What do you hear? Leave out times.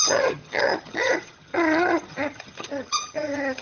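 Young puppies giving a run of short yips and little play growls, one after another.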